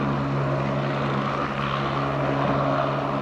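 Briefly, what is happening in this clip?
Agusta A109E Power twin-turbine helicopter on the ground spooling up.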